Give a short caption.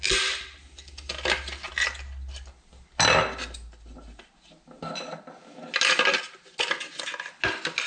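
A thin metal pick scraping and clicking against the plastic housing of an auto-dimming rear-view mirror as the ball-socket is pried free of its bracket.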